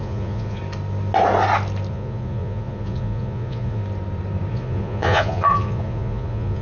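Metal fork clinking and scraping against a pan and baking dish while scooping stuffing into eggplant halves: two short bursts of clatter, about a second in and again near the end, the second with a brief metallic ring.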